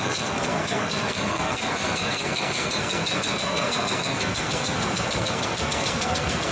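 A Gauge 1 model train, a small tank locomotive hauling coaches, running along the track with a quick, even beat of about three or four ticks a second, over the steady hum of an exhibition hall.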